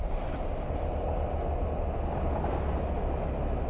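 Steady wind rush on the microphone over the low rumble of a BMW F700GS motorcycle riding along at road speed.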